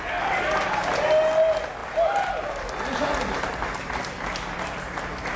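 Concert audience applauding, with voices calling out over the clapping; the sound cuts off abruptly just before the end.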